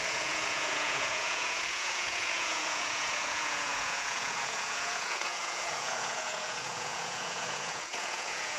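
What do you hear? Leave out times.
Ferrex FN-AKS 4030 40 V cordless chainsaw cutting through a thick log.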